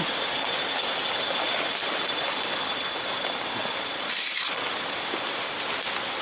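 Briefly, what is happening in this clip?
Footsteps and rustling in dry forest leaf litter.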